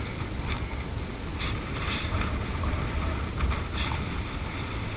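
Wind buffeting the microphone: a steady low rumble with a faint hiss, broken by a few soft ticks.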